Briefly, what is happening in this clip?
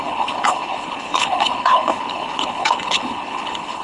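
Metal spoon stirring grated carrot, chopped onion and greens in a stainless steel mixing bowl, clinking and scraping against the bowl in irregular strokes.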